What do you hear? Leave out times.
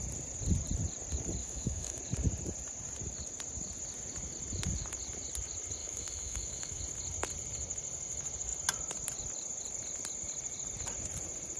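Crickets and other night insects trill steadily, high-pitched, with a regular pulsing chirp beneath. Scattered small crackles and knocks come from a wood campfire and from cookware being handled.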